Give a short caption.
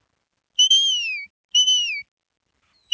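Sheepdog handler's whistle commands to a working kelpie.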